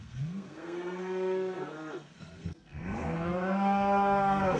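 Cattle mooing: two long bawls, the second louder and longer, both sliding down in pitch at the end. A sharp knock comes near the end.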